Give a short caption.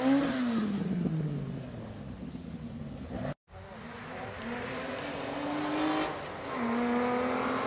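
Rally cars passing one after another on a gravel stage, in four short cuts. The first holds steady high revs; the others rev up and fall back again and again through gear changes and lifts as they go by.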